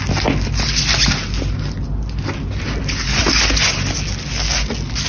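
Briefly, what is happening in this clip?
Protective wrapping being pulled off a leather handbag's handle and strap and crinkled, with scattered light clicks and taps from handling the bag.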